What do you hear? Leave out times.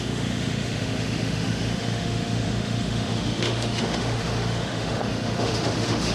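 An engine running steadily with a low, even hum.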